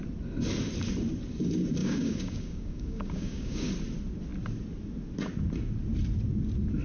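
Low rumbling camera-handling noise with scattered knocks, clicks and a few brief scrapes on a concrete floor, as clutter is moved about.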